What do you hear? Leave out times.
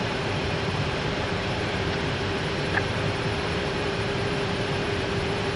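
Steady rushing noise of an Airbus A319 in flight, heard inside the cockpit: airflow and jet engines on descent.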